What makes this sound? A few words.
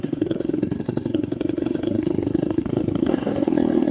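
dirt bike engine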